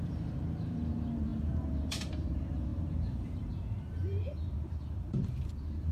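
Low, steady rumble of outdoor background noise, broken by a sharp click about one and a half seconds in and a louder knock about five seconds in.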